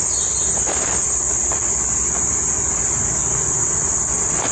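Insects shrilling in a steady, unbroken high-pitched chorus, with a couple of faint clicks about a second in and near the end.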